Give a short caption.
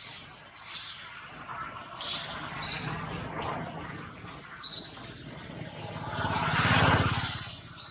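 Small birds chirping in quick repeated notes, high-pitched, throughout.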